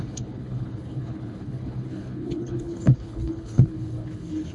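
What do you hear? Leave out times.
Car running down the road, heard from inside the cabin: a steady low engine and road hum.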